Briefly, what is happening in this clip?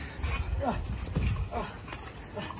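A dog whining in short, rising and falling calls, over a low rumble and soft thuds of wrestlers moving on a trampoline mat.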